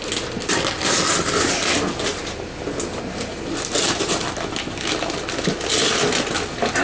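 Gift wrapping paper crumpling and rustling in several short bursts as a child handles wrapped presents.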